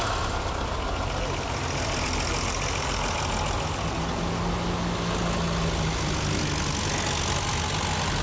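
Vintage tractors driving past one after another, their engines running steadily at road pace, with one engine's note standing out for a couple of seconds around the middle as it passes.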